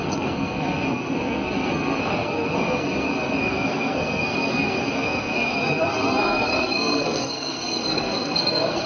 Rue de Menilmontant, Paris, France - Ménilmontant subway
In the subway from Menilmontant to Alexandre Dumas.